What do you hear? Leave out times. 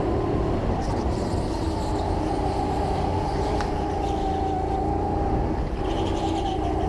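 Go-kart engine heard from on board while lapping, its pitch rising as it accelerates and falling as the driver lifts off for corners, over and over, with a steady low rumble underneath.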